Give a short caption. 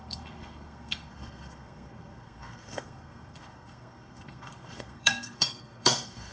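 Metal spoon clinking against a ceramic soup bowl.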